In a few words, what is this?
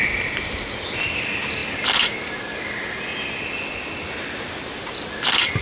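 camera shutter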